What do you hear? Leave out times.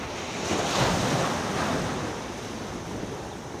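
Ocean surf.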